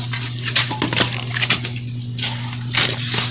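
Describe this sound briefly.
Irregular rustling, scraping and clicking from fish and containers being handled, over a steady low hum.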